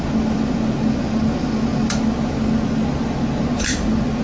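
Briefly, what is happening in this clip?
Small, sharp metal clicks from handling a folding knife and a small driver during reassembly, about half a dozen spread out.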